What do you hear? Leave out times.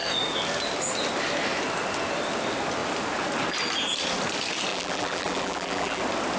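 A few short bird chirps and clicks over a steady background hiss.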